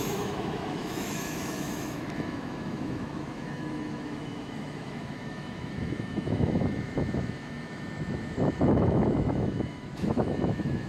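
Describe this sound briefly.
PKP Intercity ED250 Pendolino electric train running along the platform close by.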